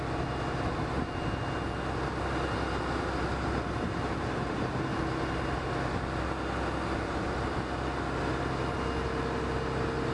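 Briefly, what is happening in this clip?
A seiner's engine and deck machinery running steadily.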